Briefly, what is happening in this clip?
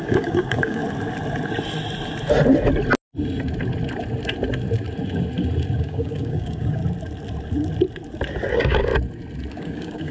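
Muffled underwater noise heard through a dive camera's housing: a continuous low churning rumble with gurgling bubbles, of the kind a scuba diver's regulator sends out.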